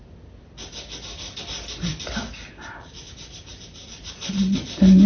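Pastel pencil strokes rubbing and scratching across PastelMat paper in quick, short repeated strokes, starting about a second in. A brief voice sound comes near the end.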